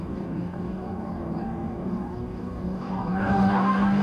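BMW E46 saloon's engine running hard under load as the car is driven sideways through a cone course, with tyre squeal. About three seconds in, the engine note gets louder and higher tones come in.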